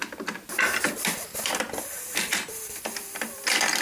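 Plastic internal parts of an opened Nerf Alpha Trooper blaster clicking and knocking at irregular intervals as they are worked loose and lifted out by hand, with the sharpest click about a second in.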